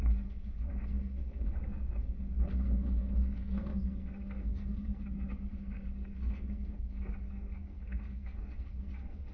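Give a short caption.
Vibrations of a wooden maypole picked up by contact microphones: a continuous low rumble full of small crackles and ticks.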